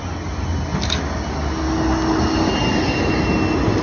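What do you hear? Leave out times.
Modern Bombardier Flexity 2 tram running past on street track.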